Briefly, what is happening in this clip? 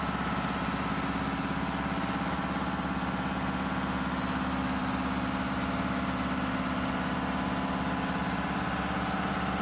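Fire engine's engine running at a steady speed, driving its water pump under load to feed a ground-monitor nozzle spraying a stream of water.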